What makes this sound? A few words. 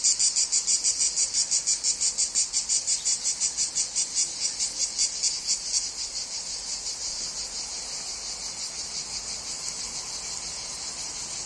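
insect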